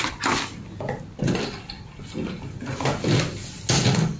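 Small paper packaging boxes being handled, with a few short knocks and rustles; the loudest comes near the end.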